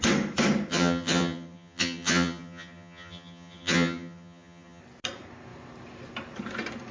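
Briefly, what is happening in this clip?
Hammer blows on hot steel clamped in a bench vise as it is fullered out: single strikes and short groups.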